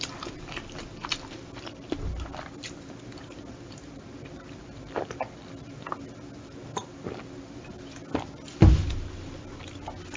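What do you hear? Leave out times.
Close-miked eating of spicy stir-fried squid and udon noodles.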